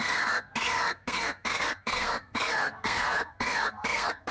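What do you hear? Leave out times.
White-breasted waterhen calling.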